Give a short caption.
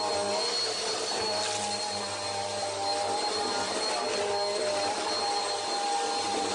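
Bissell PowerForce Helix bagless upright vacuum running on a tile floor: a steady motor whine with a high whistle, its pitch wavering slightly.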